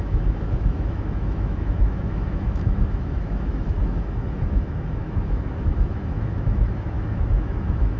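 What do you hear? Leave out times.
Steady road and tyre noise with engine hum from inside a moving car's cabin, heaviest in the low range.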